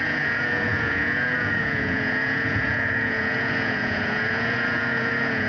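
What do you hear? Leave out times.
Snowmobile engine running steadily while riding through deep powder snow, its pitch wavering slightly up and down with the throttle.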